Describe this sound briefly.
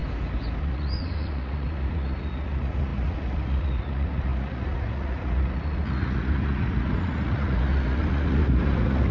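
Street traffic noise: a steady low rumble.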